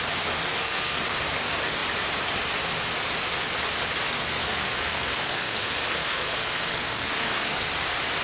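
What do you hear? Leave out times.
Steady rain falling on garden plants and grass: an even hiss.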